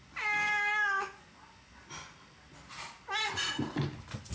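House cats giving two long meows about three seconds apart, calling for their owner, with a short thump near the end of the second meow.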